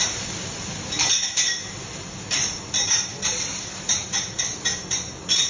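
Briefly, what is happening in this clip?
Steady sizzling hiss from a hibachi griddle.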